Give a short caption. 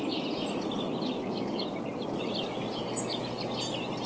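Many small birds chirping and twittering continuously over a steady background rush, with a faint low hum underneath.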